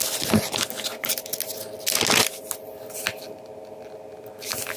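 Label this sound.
rustling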